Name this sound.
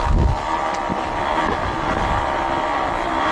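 off-road vehicle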